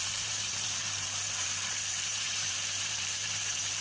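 Ground tamarind paste frying in hot oil in a kadai with green chillies and curry leaves: a steady sizzle of bubbling oil, with a steady low hum underneath.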